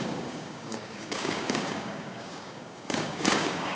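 Boxing gloves landing during light sparring: about five sudden thuds and slaps in four seconds, the loudest near the end.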